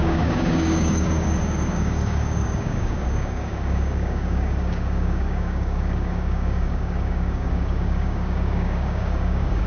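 A motor vehicle's engine running steadily with an even low hum, without revving.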